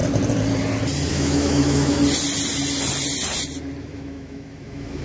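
Hot water being poured into a large pot of crab masala gravy, a hissing splash that starts about a second in and stops sharply about two and a half seconds later, over a steady low hum.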